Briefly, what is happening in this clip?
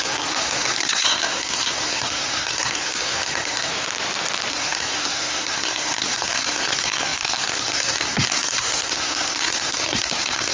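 Steady rain falling in a conifer forest, many separate drops ticking on the foliage and ground.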